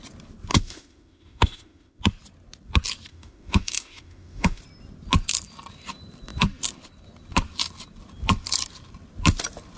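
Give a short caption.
Large knife chopping down the edge of an upright wooden board again and again, shaving off curls for kindling.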